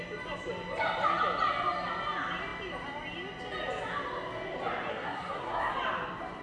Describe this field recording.
Couple quarrel shout, in the MRT platform, Sony ECM-MS907, Sony Hi-MD MZ-RH1